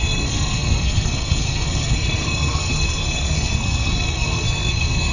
Hiss from gas exhaust, home. Zoom H2 internal mics.